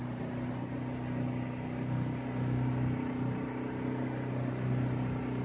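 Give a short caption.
Small boat's engine running steadily, a low even hum.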